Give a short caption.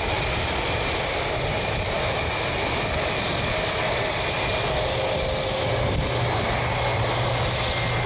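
Four Rolls-Royce RB211-524 turbofans of a Boeing 747-400F freighter running on the ground, a steady jet whine over a broad rumble.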